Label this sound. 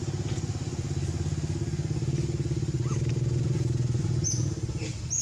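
vehicle engine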